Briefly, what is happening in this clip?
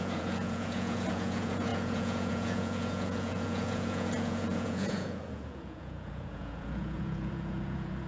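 Loader engine running with an IEP Bale Commander bale shredder working, shredding and spreading straw.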